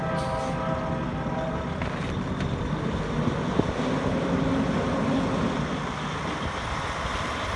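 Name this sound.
truck engine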